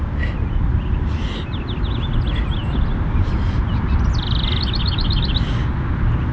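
Birds chirping over a steady outdoor background, one giving a fast trill about halfway through. Short, forceful breaths through the mouth come about once a second with each repetition of the leg-and-arm lift.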